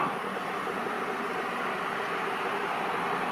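Steady drone of an approaching EMD WDG4D diesel locomotive still far off down the line, with two short high chirps near the start.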